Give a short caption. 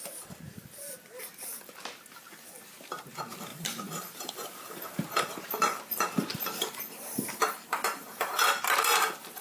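Cat eating from a food bowl.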